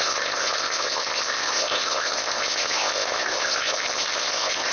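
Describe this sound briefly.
Jackfruit seed curry bubbling in a pot over a wood fire.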